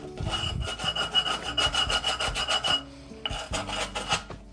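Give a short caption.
Rapid scraping strokes of a hand tool along the edge of an abrasive sheet glued onto a flat disc grinder's plate, filing the grit off the overhanging edge so the paper can be trimmed flush, the way skateboard grip tape is trimmed.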